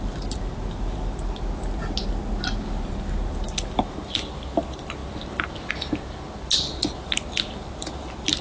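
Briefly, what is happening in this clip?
Spatula stirring melted dark chocolate and butter in a glass bowl over a water bath.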